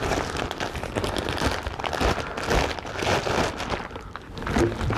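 Clear plastic wrapping crinkling and rustling in irregular crackles as it is handled and pulled away from a rolled-up photo print.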